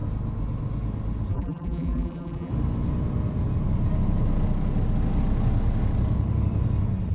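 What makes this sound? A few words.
truck cab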